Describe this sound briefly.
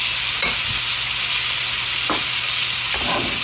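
Bone-in pork shoulder roast searing in hot oil in a skillet, sizzling steadily.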